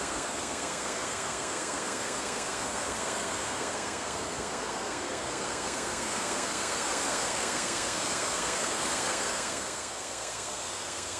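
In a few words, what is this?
creek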